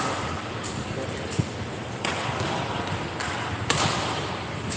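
Badminton rackets striking a shuttlecock in a large sports hall: several sharp, irregularly spaced clicks, the loudest about four seconds in, over the hall's background murmur.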